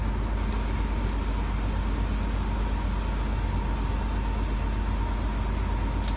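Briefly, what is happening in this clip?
An engine idling steadily close by, with a constant hum.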